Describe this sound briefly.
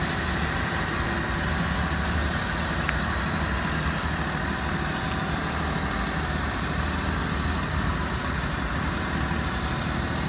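Mitsubishi Minicab kei truck's small three-cylinder engine idling steadily.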